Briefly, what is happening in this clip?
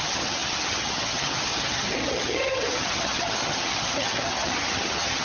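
Heavy rain falling steadily, a dense, even hiss of rainfall.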